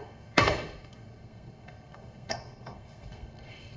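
A cooking pot set down on the stovetop with one sharp knock that rings briefly, followed by a smaller clink.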